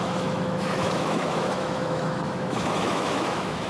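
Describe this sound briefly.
Wind buffeting the microphone over the wash of choppy lake water.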